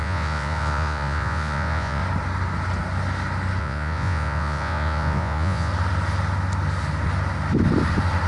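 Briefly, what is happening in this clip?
Case IH tractors' diesel engines running steadily under load as they pull ploughs through the soil: a constant low drone.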